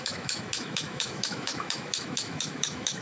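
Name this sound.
metal pick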